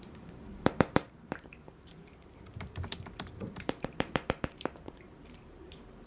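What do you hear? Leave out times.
Chocolates being eaten: scattered sharp clicks and crackles of chewing and handling.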